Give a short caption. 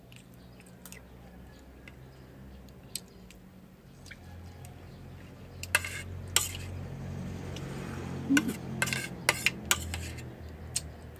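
A spoon clinking and scraping on a metal plate as someone eats, in scattered taps throughout.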